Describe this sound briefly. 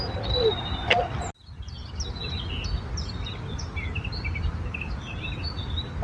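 Small birds chirping and singing over a faint, steady outdoor background hum.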